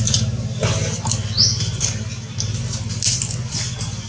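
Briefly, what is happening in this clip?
Dry leaf litter crackling in scattered sharp clicks as a baby macaque moves over it.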